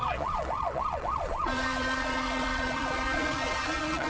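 Fire engine's siren on a fast yelp, rising and falling about four to five times a second, heard from inside the cab. About one and a half seconds in, the truck's air horn comes on over it and is held steadily.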